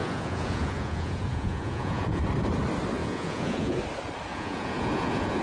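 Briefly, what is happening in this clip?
Small surf waves breaking and washing up the beach.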